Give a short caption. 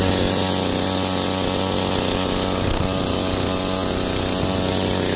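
Small air-cooled two-stroke petrol engine of a power sprayer running.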